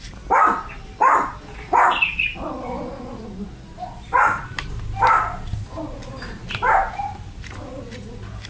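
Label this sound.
puppy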